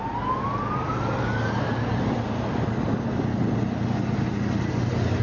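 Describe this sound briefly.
Column of military trucks and armoured vehicles driving past, with steady heavy engine and road noise.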